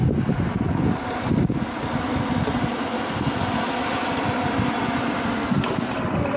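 Wind buffeting the Lumix FZ82 camera's built-in microphone: irregular low rumbling gusts over a steady rushing hiss, strongest in the first couple of seconds.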